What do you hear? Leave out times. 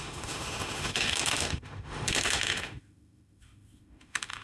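Milk pouring from a plastic jug into a glass bowl of small chocolate pieces: a steady splashing pour that grows louder as the bowl fills.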